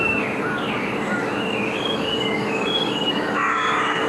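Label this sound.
crow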